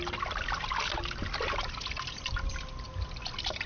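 Hands sloshing and rubbing chunks of raw buffalo head meat in a large metal pot of water, with irregular splashes and drips as the meat is washed.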